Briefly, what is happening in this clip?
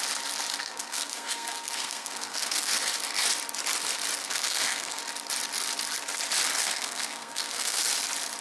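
Clear plastic wrapping crinkling and rustling in irregular bursts, with sharp crackles, as it is handled and pulled off a boxed movie camera. A faint steady hum lies underneath.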